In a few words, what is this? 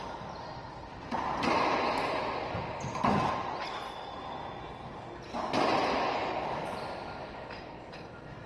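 racquetball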